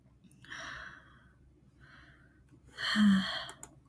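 A woman's breath sounds: two soft audible breaths, then a louder, short voiced exhale about three seconds in.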